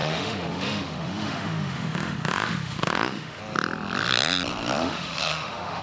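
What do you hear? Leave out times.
Several motocross dirt bike engines running on the track, revving up and down in waves as riders accelerate and shift.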